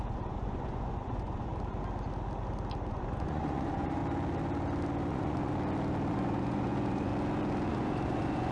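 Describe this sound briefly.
Motorcycle engine running at speed, with steady wind rush.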